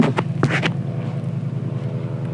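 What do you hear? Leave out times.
A vehicle engine idling with a steady low hum.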